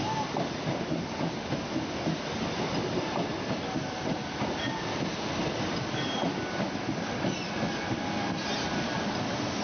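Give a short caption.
A Class 90 electric locomotive's train of Mk3 passenger coaches passing close by, its wheels rumbling and clattering rhythmically over the rail joints and pointwork.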